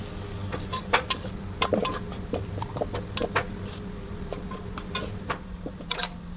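Steel spoon scraping and knocking against a metal cooking pot in irregular clicks while mashed boiled potatoes are stirred into the tempered oil.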